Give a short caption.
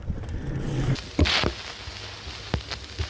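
Mountain bike riding over a dirt trail, heard from a handlebar-mounted camera: a rumble of wind and tyres with rattling clicks from the bike.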